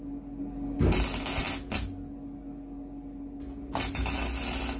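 Wire-feed (MIG) welder arc crackling in two short bursts of about a second each, laying stitch welds along a crack in a thin steel mower deck at the welder's lowest setting to avoid blowing through. A steady low hum runs underneath.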